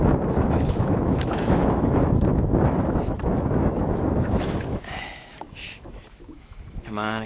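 Wind buffeting the microphone: a loud low rumble, broken by small splashes and knocks as a bass is handled in the water beside the boat. The rumble drops away about four and a half seconds in.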